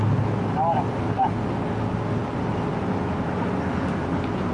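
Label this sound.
traffic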